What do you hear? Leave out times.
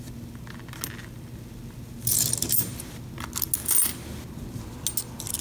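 Loose coins clinking as they are put into a small wallet's zippered coin pocket.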